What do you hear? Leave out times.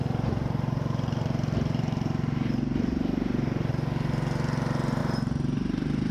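A motor engine droning steadily, its pitch shifting up and down a few times.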